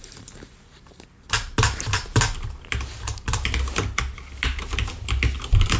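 Typing on a computer keyboard: a run of quick, irregular key clicks that starts about one and a half seconds in, after a near-quiet start.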